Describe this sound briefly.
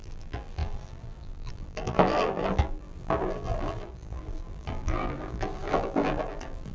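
Dry statice stems crackling and rustling as wire is wrapped tightly round a bunch on a metal wire wreath frame.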